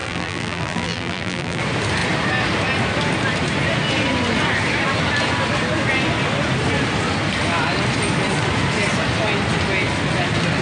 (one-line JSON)
{"title": "Vertrekpassage, Schiphol, Nederländerna - Schipol Plaza ambience", "date": "2018-03-26 11:39:00", "description": "Recorded ambience at the Schipol airport while waiting for my airplane to be ready for takeoff. This is from the big hall in the airport where you also can connect to the underground trains.", "latitude": "52.31", "longitude": "4.76", "altitude": "6", "timezone": "Europe/Amsterdam"}